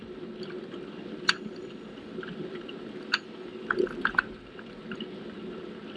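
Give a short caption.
Folding bicycle riding along a paved cycle path: a steady rolling rumble from the tyres and moving air, with irregular sharp clicks and rattles from the bike over bumps, bunched together in places.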